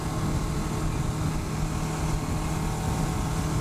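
2011 Kawasaki Ninja 650's 650 cc parallel-twin engine running at a steady pitch as the motorcycle is ridden along, with a steady rushing noise over it.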